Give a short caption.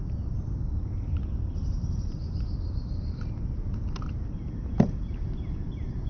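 Outdoor lakeside ambience.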